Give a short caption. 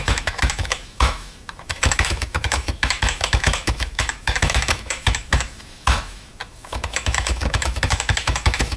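Wooden ice-cream sticks clicking and tapping as they are handled and shifted on a tabletop: dense runs of light clicks broken by short pauses, with a few sharper clacks.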